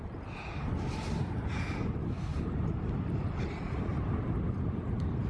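Wind rushing over the microphone of a moving bicycle rider: a loud, steady low rumble.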